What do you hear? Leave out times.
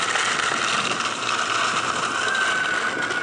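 Purple Dirt Devil vacuum running with its brush roll, crunching and rattling as it sucks up soda-can pull tabs, plastic beads, small wooden blocks and grit from a carpet.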